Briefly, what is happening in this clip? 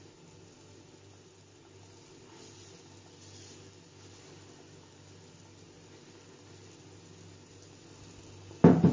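Pot of onion, tomato and potato masala cooking in oil on the stove: a faint, steady sizzle over a low hum.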